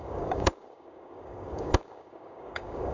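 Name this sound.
pistol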